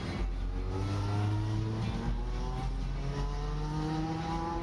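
A motor vehicle's engine accelerating, its pitch rising steadily. About two seconds in there is a break like a gear change, after which the pitch climbs again.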